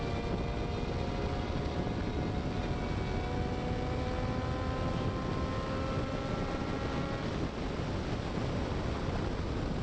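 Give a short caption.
Triumph Street Triple 675's inline-three engine pulling at highway speed under a heavy rush of wind, its pitch climbing slowly in gear.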